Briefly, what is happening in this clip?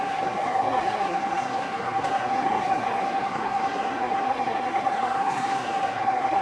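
Double-shaft shredder driven by two 30 kW electric motors, running continuously while it shreds baled cardboard. A steady high whine sits over a dense shredding noise, with a few sharp clicks.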